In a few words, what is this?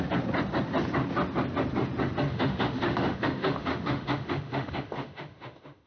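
steam locomotive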